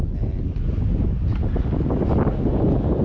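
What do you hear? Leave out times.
Wind buffeting a GoPro action camera's built-in microphone: a loud, steady low rumble.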